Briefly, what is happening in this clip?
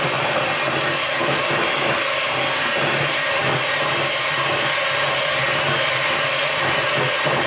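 Electric hand mixer running steadily, its beaters whipping heavy cream in a bowl.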